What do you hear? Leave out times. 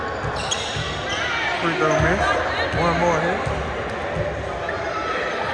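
Basketball bouncing on a hardwood gym floor, with players' and spectators' voices echoing around a large gym.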